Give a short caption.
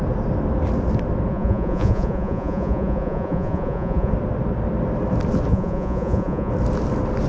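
Steady rumble and hum inside a Las Vegas Monorail car, with a faint constant whine.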